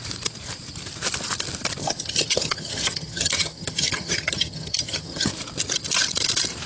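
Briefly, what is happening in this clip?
Close-up digging in dry soil and leaf litter around the roots of a tree stump, the stump being dug out for bonsai material: irregular scraping, crackling and small knocks.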